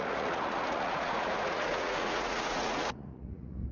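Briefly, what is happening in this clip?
F-16 fighter jet's single engine at full takeoff power.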